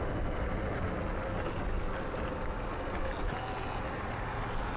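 Wind rushing over the microphone and rumble of riding at speed, with a faint steady whine.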